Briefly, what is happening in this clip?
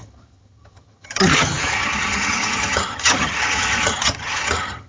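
A 1976 PMG 802 rotary telephone being handled after a misdial.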